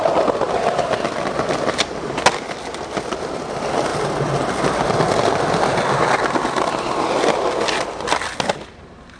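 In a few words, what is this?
skateboard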